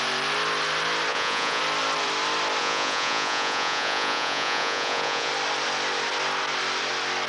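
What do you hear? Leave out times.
A modified pulling tractor's engines run flat out under load as they drag a weight-transfer pulling sled. The sound is a loud, steady, high-pitched drone that holds nearly one pitch.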